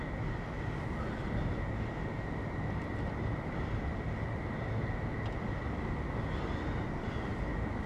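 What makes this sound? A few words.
alarm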